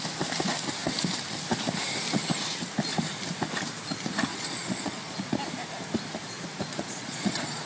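Hoofbeats of a ridden horse trotting on a sand arena: a steady run of short, soft footfalls.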